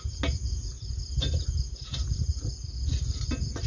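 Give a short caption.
Crickets chirring in a steady high drone, with a low rumble underneath and scattered sharp clicks.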